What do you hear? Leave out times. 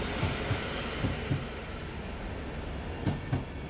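Electric-hauled passenger train rolling past at moderate speed: a steady rumble.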